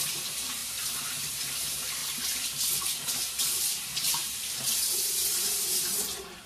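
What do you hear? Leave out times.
A bathroom sink tap running, water splashing into the basin.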